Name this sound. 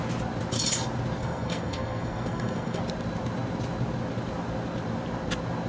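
plastic parts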